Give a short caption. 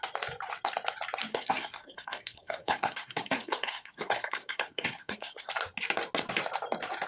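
A wet, creamy bait mix being kneaded and mixed by hand in a plastic bowl: irregular squelching and scraping of fingers and dough against the plastic, with many small quick clicks.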